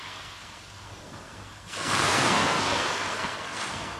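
Small sea waves breaking and washing up a sand and pebble beach: one wave surges in about halfway through and hisses away as it drains back.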